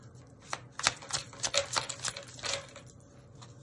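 A deck of tarot cards being handled and shuffled by hand: a run of quick, irregular clicks and snaps of card on card lasting about two seconds, then dying away.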